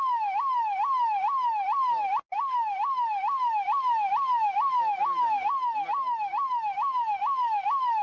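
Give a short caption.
Indian police siren in a fast yelp.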